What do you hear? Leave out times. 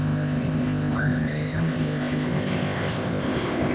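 Jet ski engine running at a steady pitch as it tows a tube across a lake, with the hiss of spray and wake.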